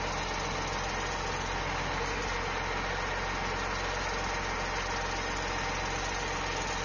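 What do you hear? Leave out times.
BG825 motor grader's diesel engine idling with a steady, loud, low drone that holds unchanged throughout.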